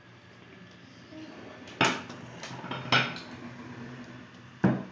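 Three sharp clattering knocks, about two, three and five seconds in, with a few lighter clinks between, over a low steady hum.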